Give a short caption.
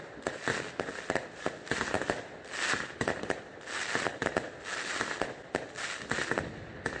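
New Year fireworks going off in a dense, continuous barrage of rapid overlapping bangs, with no let-up.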